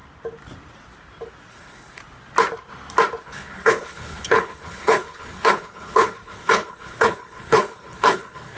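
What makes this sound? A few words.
hammering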